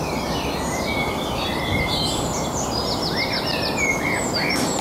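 Several small birds chirping and whistling over a steady low background noise, with a quick trill of short notes about three seconds in.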